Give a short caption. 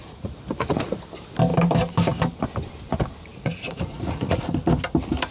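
Irregular knocks, clicks and rustles of wooden sticks and wedges being handled and pushed into place around a propped-up scooter in the back of an SUV, starting with a sharp knock.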